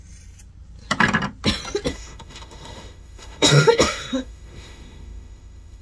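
A person coughing in two short bouts, the first about a second in and the second about three seconds in.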